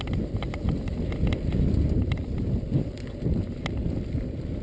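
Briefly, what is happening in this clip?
Norco Storm hardtail mountain bike on 26x2.5 Continental Mountain King tyres riding down a dirt singletrack. The tyres rumble steadily over the ground, with constant clicking and clattering from the bike over the rough surface.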